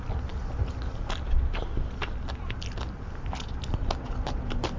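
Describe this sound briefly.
Close-miked mouth sounds of eating crispy chicken-skin chicharon: scattered small crunches and clicks.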